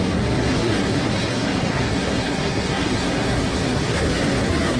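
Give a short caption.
Ocean surf washing onto a beach, a steady rush of noise that swells and fades as waves break.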